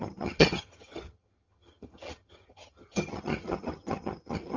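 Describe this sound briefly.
Cable-stack weight machine worked in sets of rapid pulls: the weight plates and cable rattle and clink in a quick, even rhythm, broken by short pauses, with several sharp louder clanks.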